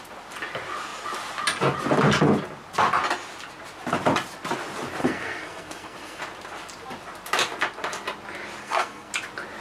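Scattered knocks and clicks of hands at work around a stopped marine diesel engine: the dipstick going back in, and a plastic jug of engine oil picked up and set down ready for topping up.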